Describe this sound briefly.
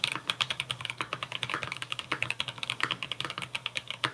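Melgeek Mojo68 plastic-cased mechanical keyboard with Kailh custom plastic switches being typed on.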